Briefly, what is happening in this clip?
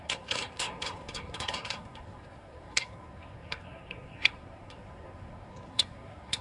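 Irregular sharp clicks and clinks, about a dozen, over a faint steady background.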